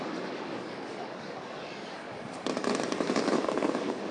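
Mascletà firecrackers: a dense run of rapid crackling bangs starts about two and a half seconds in and lasts over a second, above a steady din of crowd noise and echo.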